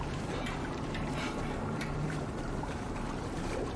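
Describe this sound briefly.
Steady rushing, churning water noise with a faint low hum underneath.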